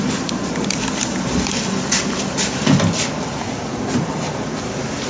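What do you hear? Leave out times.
Hard knocks and clunks of supplies being handled and set down at a sink counter: about half a dozen sharp knocks.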